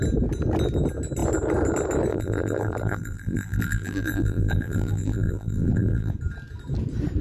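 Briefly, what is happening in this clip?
Bells on a small herd of goats jingling and clinking irregularly as the goats run.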